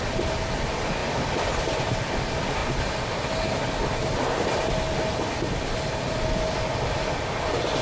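Express passenger train running at speed through a station, a steady rolling rush with the wheels clattering over rail joints and points every few seconds. A faint steady whine comes and goes.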